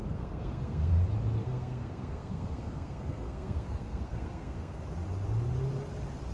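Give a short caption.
City street traffic.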